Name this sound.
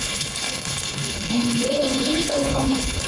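frying food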